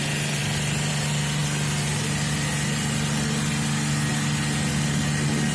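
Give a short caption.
Hawk NPM1525R high-pressure plunger pump and its electric drive motor running steadily, a constant machine hum with a strong low tone.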